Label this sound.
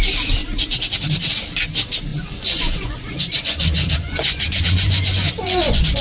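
nail drill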